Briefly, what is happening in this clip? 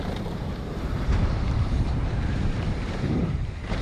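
Wind rushing over an action camera's microphone as a mountain bike rides down a dirt trail, with tyre rumble and bike rattle underneath, rising and falling with the rider's speed.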